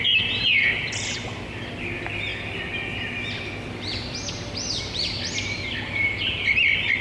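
Small birds chirping: many short, quick chirps, more of them near the start and again through the second half, over a faint steady hiss.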